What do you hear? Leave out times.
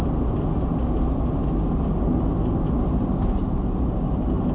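Car cruising on an expressway at high speed: a steady rush of tyre and wind noise with a low rumble.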